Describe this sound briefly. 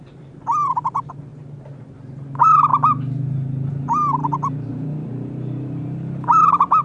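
Zebra dove (perkutut) calling.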